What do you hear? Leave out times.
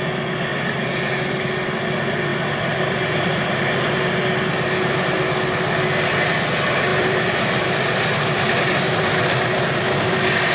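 MLW diesel-electric locomotive hauling a container freight train, approaching with a steady engine drone that grows louder.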